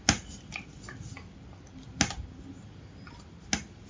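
A few sharp, sparse clicks, about three, in a quiet room: an Alexandrine parakeet working its beak and claws as it nibbles a child's finger while perched on a wire cage.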